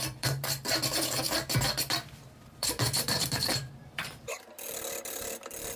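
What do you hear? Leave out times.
Rapid, light blows of a small hand hammer on red-hot iron lying on an anvil, with a few short pauses. The blacksmith is distressing the surface of a reworked wagon brake roller so that the new and old iron look like one piece.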